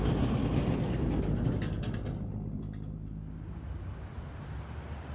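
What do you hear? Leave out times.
A motor vehicle driving.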